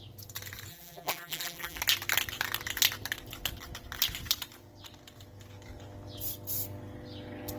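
Metal spray paint cans being handled and rattled: a quick, uneven run of light clicks and rattles for about four seconds, then a few scattered clicks near the end.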